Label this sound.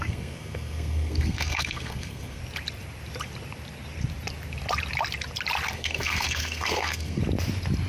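water splashing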